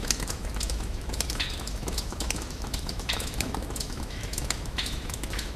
Inside one of the caves created by miners of the gray stone.